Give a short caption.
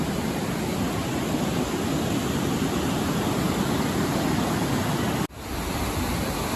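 Steady rush of whitewater rapids.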